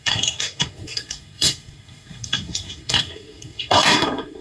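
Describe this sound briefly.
Handling noise of a small plastic nail dryer being taken apart by hand: scattered light clicks and rubbing of plastic parts and wires.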